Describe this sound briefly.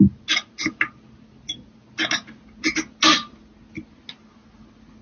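Allen key turning a screw in the metal top plate of a Proxxon MF70 mill column: a dozen or so short, irregular metallic clicks and ticks as the key is worked and reset in the screw head.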